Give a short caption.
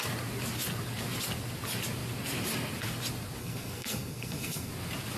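Yu-Gi-Oh! trading cards being thumbed through one at a time in the hands: a faint, irregular patter of light card clicks over a low steady hum.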